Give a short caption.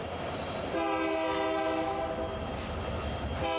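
Union Pacific freight train's lead-locomotive air horn blowing a string of chimed blasts for grade crossings.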